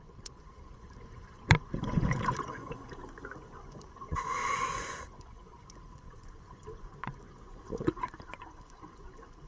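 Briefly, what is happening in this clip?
Scuba diver breathing through a regulator underwater.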